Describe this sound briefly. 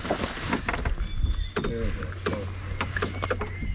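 Lake water lapping against the hull of a small fishing boat.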